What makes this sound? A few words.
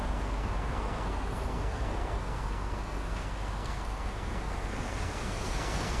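road noise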